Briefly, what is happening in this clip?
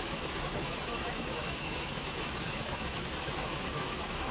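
Narrow-gauge (2 ft) steam locomotive running, with a steady hiss of steam.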